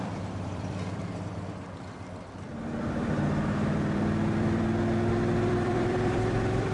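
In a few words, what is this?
car engine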